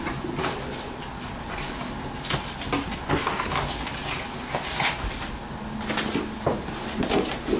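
Paper picture cards being handled and sorted by hand: a string of short rustles and light knocks, busiest through the second half.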